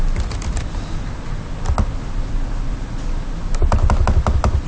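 Computer keyboard typing: a few scattered clicks, then a quick run of about eight keystrokes near the end as a short word is typed.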